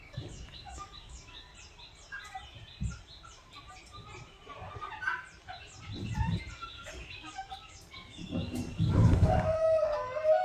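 A rooster crowing once near the end, a drawn-out call of about two seconds, over a small bird chirping rapidly and repeatedly, about three short high chirps a second. Soft rustles and thumps of the baby monkey moving on the bedding.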